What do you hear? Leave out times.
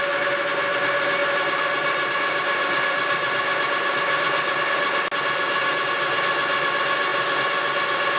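Engine lathe running under power with a steady gear whine while the tool takes a facing cut, peeling long stringy chips off a metal workpiece.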